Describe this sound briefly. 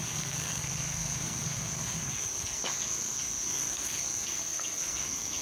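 Steady high-pitched drone of insects.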